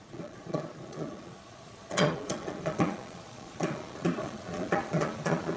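Clicks and light metallic knocks of a Phillips screwdriver and a small microwave turntable motor being unscrewed and worked loose from the sheet-metal base. The clatter grows sharper and more frequent about two seconds in, as the motor is pulled free of its plastic mount.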